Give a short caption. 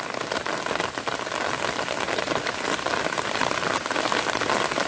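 Heavy rain falling steadily, a dense even patter.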